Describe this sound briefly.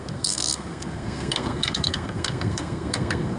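Irregular metal clinks and clicks of hand tools and bolts against the engine's pump fittings.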